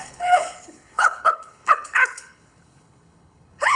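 A woman laughing in short, high peals: a run of about six bursts in the first two and a half seconds, a lull, then another burst near the end.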